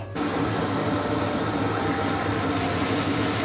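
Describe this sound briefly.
A small electric motor starts and runs steadily with a low hum.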